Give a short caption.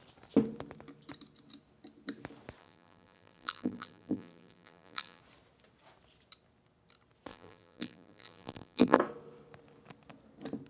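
Scattered small metallic clicks and taps, some with a short ring, as a small screwdriver pries the trigger's retaining ring off the aluminium body of a Fuji Spray M-Model spray gun.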